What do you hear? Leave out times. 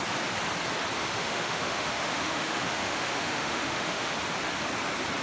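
Rushing mountain brook tumbling over rocks: a steady, even rush of water.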